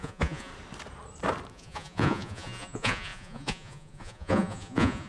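A basketball bouncing on a concrete court as it is dribbled and shot, with knocks as it strikes the rim and glass backboard: about eight separate thuds at uneven spacing.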